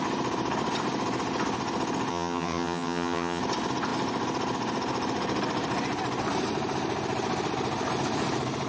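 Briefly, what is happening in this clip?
Engine of a 2-in-1 concrete mixer with lift attachment running steadily with a fast, knocking beat while it drives the hoist.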